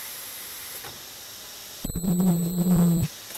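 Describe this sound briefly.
Multihead ultrasonic welding machine for a plastic car bumper.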